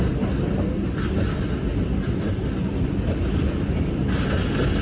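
New York City subway train heard from inside the car, running on elevated track: a steady heavy rumble of wheels on the rails, with a brief rise of hiss about a second in and again near the end.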